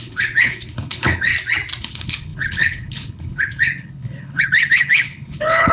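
Embden gosling peeping: short, high peeps in quick runs of two to five. There is a single knock about a second in. Near the end, a longer cry of about a second and a half, falling slightly in pitch, sounds over the peeps.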